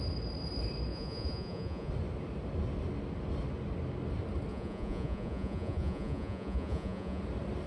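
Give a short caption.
Diesel locomotive hauling a rake of new subway cars into the station at low speed, its engine running and the rumble of the train growing louder as it approaches.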